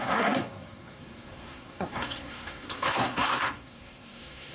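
Metal hand tools being picked up and handled on a workbench: a rustle at the start, then a light click and, about three seconds in, a short run of metallic clinks and clatters.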